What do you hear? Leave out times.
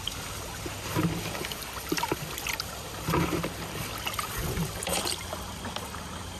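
Shallow stream water splashing and sloshing in short, irregular bursts, with a few sharp clicks, as caught small fish are tipped back into a still pool.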